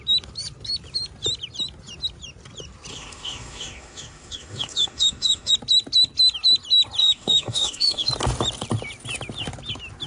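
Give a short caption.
Newly hatched ducklings peeping: fast runs of short, high notes that swell in three louder spells. A few brief knocks come in between.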